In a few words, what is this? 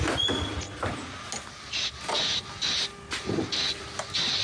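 scooter engine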